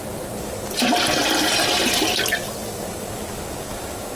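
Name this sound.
pouring water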